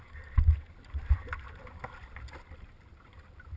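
Water sloshing around a Yamaha SuperJet stand-up jet ski rocking in the water, with a low rumble underneath and scattered knocks against the hull. There is a sharp thump about half a second in and another shortly after.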